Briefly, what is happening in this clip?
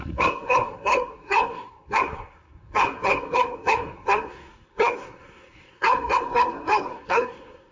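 Small dog barking repeatedly: high-pitched barks in quick runs of two to five, with short pauses between the runs.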